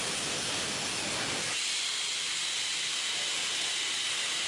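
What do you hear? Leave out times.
Loud, steady hissing noise of machinery on a hot-dip galvanizing plant floor.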